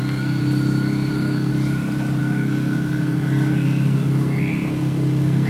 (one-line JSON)
{"title": "水上巷, TaoMi Li, Puli Township - Bird sounds", "date": "2016-03-26 06:55:00", "description": "Bird sounds\nZoom H2n MS+XY", "latitude": "23.94", "longitude": "120.92", "altitude": "525", "timezone": "Asia/Taipei"}